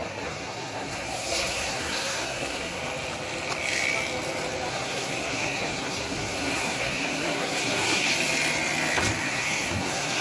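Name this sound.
machinery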